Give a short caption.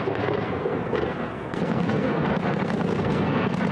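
Professional fireworks display: a dense, continuous barrage of aerial shells bursting and crackling.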